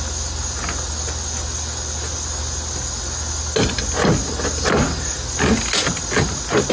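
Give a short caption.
Old wooden deck boards being levered up with a steel deck board remover bar.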